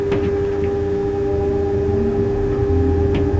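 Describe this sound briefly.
Electric narrow-gauge railcar (RhB ABe 4/4) heard from its cab, moving slowly. A steady electric hum from the drive runs throughout, and a low rumble grows as the railcar picks up speed.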